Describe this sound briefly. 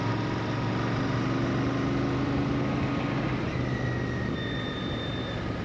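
Royal Enfield Interceptor 650's parallel-twin engine running on the move, its note slowly rising and falling with the throttle, over a steady rush of wind and road noise.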